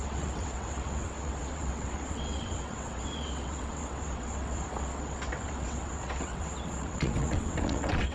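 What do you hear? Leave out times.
Insects trilling steadily in a high, fast pulse over a low, distant traffic rumble.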